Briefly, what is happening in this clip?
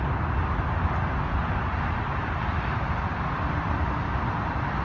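A train rolling past: a steady low rumble with an even rushing noise and no horn.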